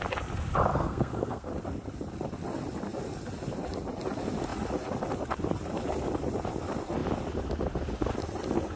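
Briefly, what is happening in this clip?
Wind rushing over the microphone of a skier moving downhill, rising and falling in strength, mixed with the hiss and scrape of skis carving on groomed snow.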